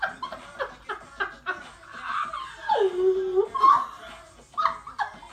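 Two young women laughing hard in quick bursts of giggles, with one long held cry about two and a half seconds in.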